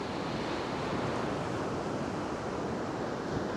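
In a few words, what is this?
surf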